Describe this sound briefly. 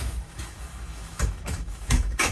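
A ship's cabin door being unlocked with a key card and opened: a string of sharp clicks and knocks from the lock and door.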